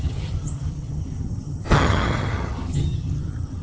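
A cast with a baitcasting rod and reel: a sudden swish about one and a half seconds in that fades over about a second as line runs off the spool, with a few low handling thumps after it.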